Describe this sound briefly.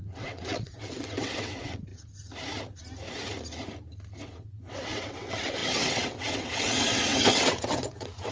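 Axial SCX10 III RC scale crawler working over snowy rock: its drivetrain whirs and its tyres crunch and scrape in stop-start bursts with short pauses between.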